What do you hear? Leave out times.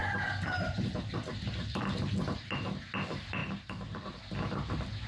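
Stone pestle rubbing and knocking on a stone mortar (cobek and ulekan) as red chilies are crushed for sambal.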